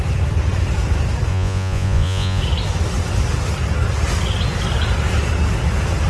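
Forest ambience: a steady low rumble under short high chirping calls. The chirps come in two brief groups, about two and a half and four and a half seconds in.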